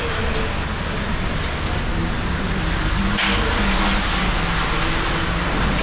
bestellungen, kassenpiepsen, der durch die offene tür eindringende strasselärm, tütenrascheln, türkische hintergrundsmusik
soundmap nrw:
projekt :resonanzen - social ambiences/ listen to the people - in & outdoor nearfield recordings